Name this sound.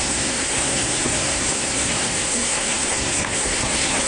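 knife chopping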